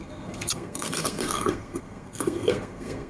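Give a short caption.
Close-miked chewing of a mouthful of spicy salad with pickled crabs: faint, irregular wet mouth clicks and crunches.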